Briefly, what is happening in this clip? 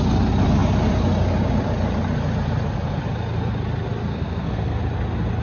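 Cars drawing up and idling in a queue at lowered level-crossing barriers: a steady low engine rumble.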